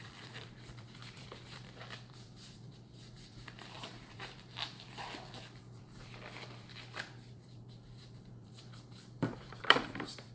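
Disposable gloves being pulled on and adjusted, with faint crinkling and small snaps. Near the end come a few sharper knocks as hands grip and start to pry off a plastic bucket lid.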